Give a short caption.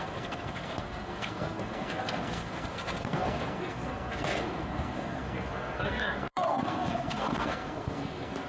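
A football being kicked during five-a-side play: several sharp thuds.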